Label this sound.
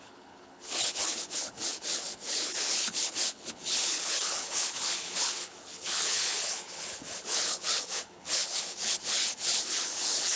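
wood rubbing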